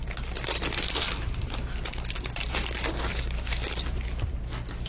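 Foil wrapper of a Topps Chrome Sapphire card pack crinkling and tearing as it is ripped open and the cards are slid out. It is a run of sharp crackles, loudest about a second in and again near four seconds in.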